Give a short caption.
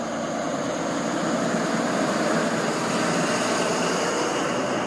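Class 43 diesel power car of a High Speed Train (InterCity 125) pulling away from the platform.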